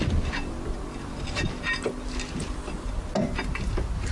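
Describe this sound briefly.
Mini Cooper R55 rear brake pads being prised out of the caliper carrier with a screwdriver: scattered light metallic clicks and scrapes.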